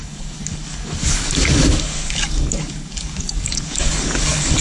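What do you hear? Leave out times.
An alligator gar splashing at the surface as it is pulled to the side of an aluminum jon boat. Scattered knocks and thumps against the hull follow as the fish is lifted aboard.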